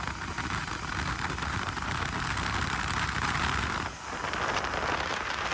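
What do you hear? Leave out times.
Royal Enfield Continental GT 650 parallel-twin running at highway cruising speed, almost buried under steady wind rush on the microphone.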